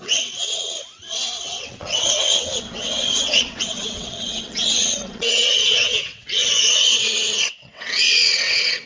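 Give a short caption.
Warthog squealing in distress as a leopard seizes it.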